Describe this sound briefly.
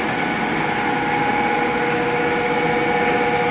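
YX-400 ring-bending machine running, its drive motor and rollers giving a steady hum with a few steady whining tones as a metal tube is rolled into a ring.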